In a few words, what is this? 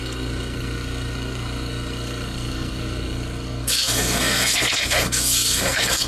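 spray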